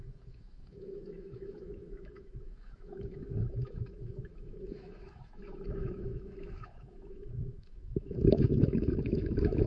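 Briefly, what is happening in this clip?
Muffled underwater sound heard through a submerged action camera's housing.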